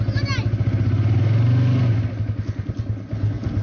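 Motorcycle engine running at low speed with an even, rapid pulse as the bike moves off down a lane. It rises a little, then eases off after about two seconds. A short high call, like a child's voice, comes near the start.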